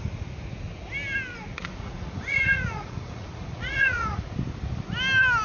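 Siamese cat meowing five times, about every second and a half, each meow rising and then falling in pitch; the last one is the loudest and longest.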